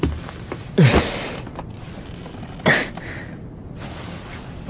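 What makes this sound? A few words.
footsteps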